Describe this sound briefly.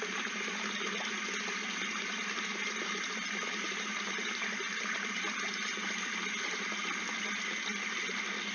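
Steady rushing water that starts abruptly and runs on evenly without change.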